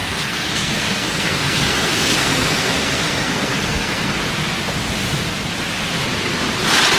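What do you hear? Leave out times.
Steady noise of strong wind and surf on a beach.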